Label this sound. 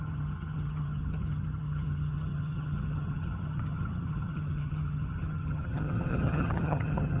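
boat motor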